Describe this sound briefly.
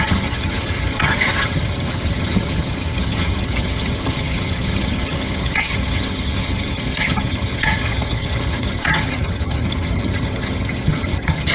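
Wooden spatula stirring and tossing shredded cabbage and carrots with ground pork in a wok over a steady frying sizzle.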